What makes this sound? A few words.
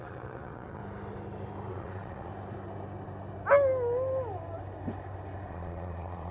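dog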